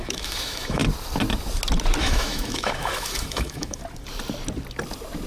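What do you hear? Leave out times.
Fishing pliers and the treble hooks of a large crankbait clicking and knocking as they are worked out of a caught walleye's mouth: a few sharp knocks.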